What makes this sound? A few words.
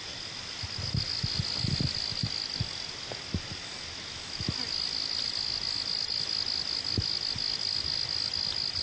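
cricket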